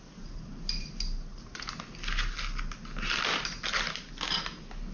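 Clear plastic bag and small plastic intercom mounting parts being handled: a few light clicks about a second in, then a run of short crinkling, scratchy rustles.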